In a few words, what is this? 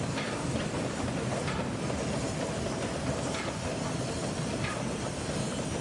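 machinery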